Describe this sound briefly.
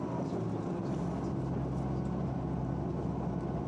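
Diesel railcar (KiHa 110 series) running along the line, heard from inside the cabin: a steady engine drone and running noise.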